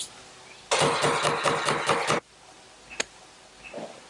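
A chisel chopping into walnut to square the corners of a routed dado: a quick, even run of about ten knocks, then a few single taps near the end.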